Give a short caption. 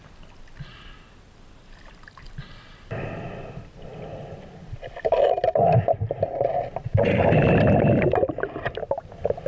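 Water gurgling and sloshing around a camera held underwater.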